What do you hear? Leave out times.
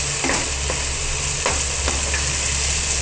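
Ground pork with tomato and onion sizzling in a nonstick frying pan while it is stirred, with scattered sharp taps and scrapes of the utensil against the pan.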